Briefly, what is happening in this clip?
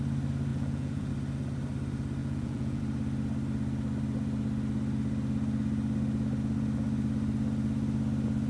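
1974 Chevrolet Corvette's V8 engine running steadily at cruising speed with no revving, heard from the open cockpit with the top off. The owner says it runs rough in the cold, with the engine not yet up to temperature.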